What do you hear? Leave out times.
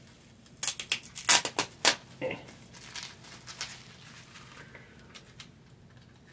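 Crinkling and rustling of packaging being handled.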